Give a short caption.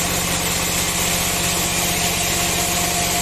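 Band sawmill running as it saws a kruing log: a steady machine hum under the hiss of the blade in the wood.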